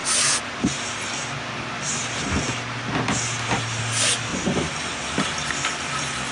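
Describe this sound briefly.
Metal parts being handled on a workbench.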